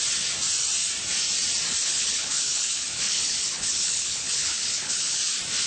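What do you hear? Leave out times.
Steam locomotive 200.05 FNM (Couillet, 1883) working a train, heard from a carriage behind it.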